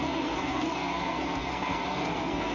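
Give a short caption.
Countertop blender motor running at a steady speed, whirring as it blends a yellow iced smoothie.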